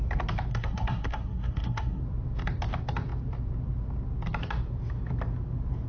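Computer keyboard typing: three quick runs of keystrokes, each about a second long, as numbers are entered into a spreadsheet.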